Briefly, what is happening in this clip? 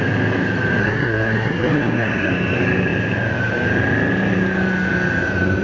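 Several Type 74 tanks on the move together, their air-cooled V10 diesel engines running under load.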